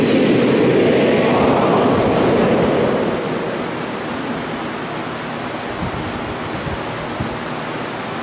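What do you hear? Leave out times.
Steady hiss of room noise in a large church.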